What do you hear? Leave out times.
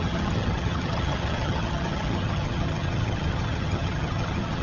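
Safari jeep engines idling: a steady low rumble.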